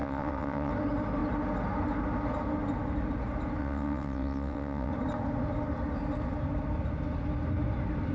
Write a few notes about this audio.
recording inside a pipe on a service hatch cover ot the base of one of the stadium's giant lighting poles.